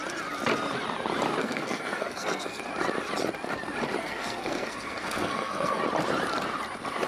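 Element RC Enduro scale crawler's electric motor and gears whining at crawl speed, with the tires clattering over loose rocks and a sharp knock just under half a second in.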